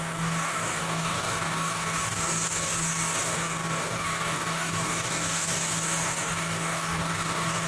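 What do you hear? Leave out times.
CNC milling machine running a scallop toolpath in air.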